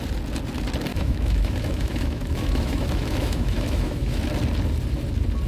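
Heavy rain falling on a moving car's windscreen and roof, heard from inside the cabin over a steady low rumble of road noise.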